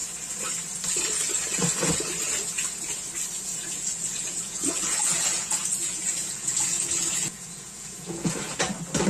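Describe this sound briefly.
Tap water running into a kitchen sink, with knocks and clatter of dishes and kitchen things being handled.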